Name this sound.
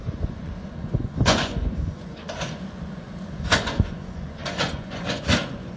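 excavator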